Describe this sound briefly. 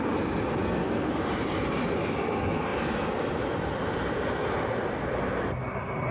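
Four-engine C-17 Globemaster III jet transport flying low overhead, its turbofan engines giving a loud, steady roar.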